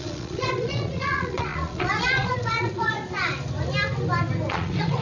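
Children's voices nearby, high-pitched chatter and calls, over a steady low background hum, with a sharp click about one and a half seconds in and a louder one near the end.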